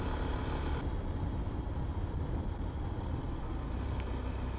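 Yamaha FZS motorcycle's single-cylinder engine running steadily at road speed, heard from the rider's seat with heavy wind rushing over the microphone.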